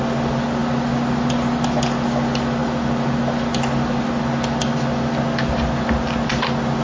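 Computer keyboard and mouse clicks: a dozen or so scattered short clicks, the loudest pair about six and a half seconds in, over a steady low hum.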